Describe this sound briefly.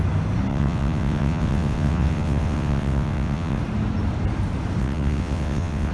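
Freight train rumbling past.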